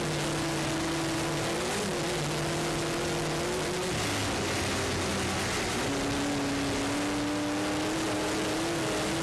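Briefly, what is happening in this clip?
Off-road race truck engine heard from its onboard camera, running hard at near-constant high revs over the rush of wind and track noise.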